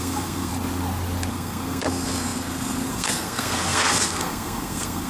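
A canoe paddle knocking sharply against the canoe twice, about two and a half and nearly three and a half seconds in, then a short splashing swish, over a steady low hum.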